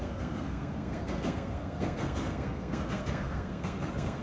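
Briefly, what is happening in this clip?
MBTA Blue Line subway car running through a tunnel, heard from inside the car: a steady, loud rumble of steel wheels on the rails with scattered clicks from the track.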